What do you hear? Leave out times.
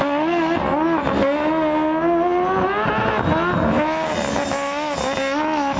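Formula SAE race car engine revving up and falling back again and again. The pitch climbs on each acceleration and drops as the car slows.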